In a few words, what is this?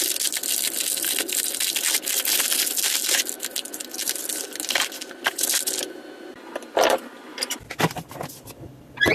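plastic wrapper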